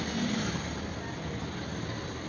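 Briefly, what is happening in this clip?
Steady street traffic noise.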